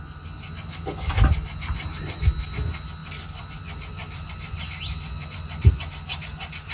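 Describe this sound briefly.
Hand scraping and rubbing on a Yanmar marine diesel's thermostat housing, cleaning old gasket gunge off the seat, in quick even strokes.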